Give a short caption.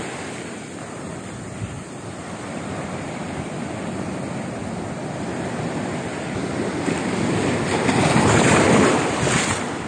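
Indian Ocean surf.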